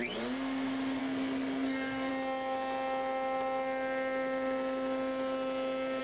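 Table-mounted router spinning up with a rising whine, then running at a steady pitch. From about one and a half seconds in, its 22.5° lock miter groove cutter cuts the groove profile along the edge of a hardwood board fed past the fence. The sound changes again shortly before the end, as the cut finishes and the router runs on.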